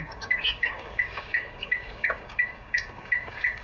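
A steady, clock-like ticking, about three light ticks a second.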